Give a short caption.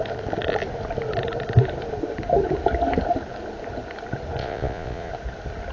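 Underwater sound heard through a submerged camera: a muffled wash of water with scattered clicks and knocks.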